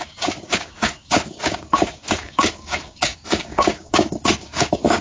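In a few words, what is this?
mortar and pestle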